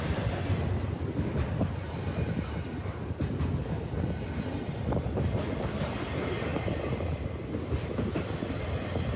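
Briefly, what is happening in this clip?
Double-stack intermodal freight cars rolling past on steel wheels.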